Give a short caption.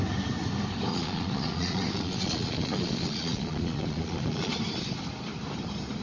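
Vintage FS electric locomotive rolling slowly past, with wheel, rail and running-gear noise.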